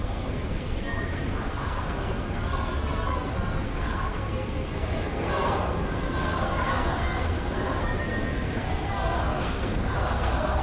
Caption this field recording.
a demonstration of kurdish and yezidish people starts at Williy-Brandt-Platz, Essen, (Sony PCM D50, OKM2)